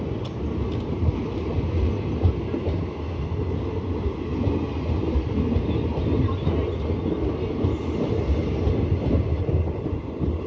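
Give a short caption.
Indian Railways express passenger coaches running past at speed: a steady, loud rumble and clatter of steel wheels on the rails, with a faint high whine over it at times.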